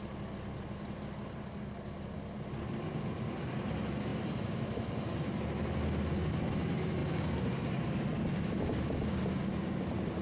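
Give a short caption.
Caterpillar C13 ACERT inline-six diesel of a NABI 40-foot transit bus, heard from on board, running with a steady low hum.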